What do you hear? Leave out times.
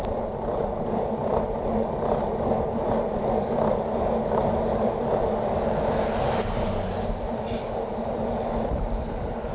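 Steady wind and road rumble picked up by a handlebar-mounted camera on a road bike rolling over wet asphalt, with occasional clicks from the bike.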